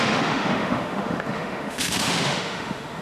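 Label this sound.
fireworks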